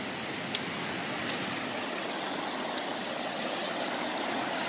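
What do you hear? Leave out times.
Creek water rushing over rocks.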